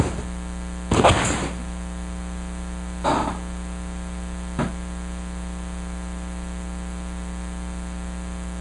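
Steady electrical mains hum, with a few short, soft noises on top; the loudest comes about a second in.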